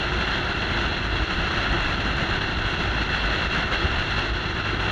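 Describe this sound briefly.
Steady wind and road noise picked up by a roof-mounted camera on a vehicle cruising at highway speed.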